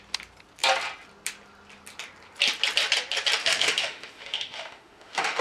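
Small plastic snack packaging handled in the hands, crinkling and clicking in three bouts: briefly about a second in, a longer stretch from about two and a half to four seconds, and again near the end.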